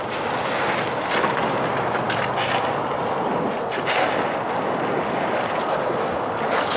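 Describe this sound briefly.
Steady rushing wind noise, with a handful of short hissing bursts scattered through it.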